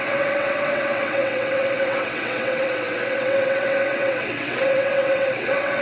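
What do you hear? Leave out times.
Ridgid shop vac motor starting up and running, drawing air through a cyclone dust separator on a bucket as the wand sucks up a pile of sawdust. Its whine wavers and dips in pitch several times.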